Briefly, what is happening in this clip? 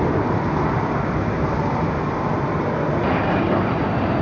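Jet engine noise on an airport ramp.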